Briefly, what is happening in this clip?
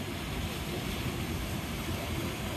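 Steady rushing and churning of water pouring through an artificial standing surf wave, a constant low rumble.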